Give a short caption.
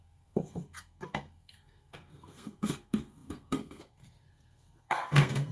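A series of light clicks and knocks from art supplies being handled and set down on the desk.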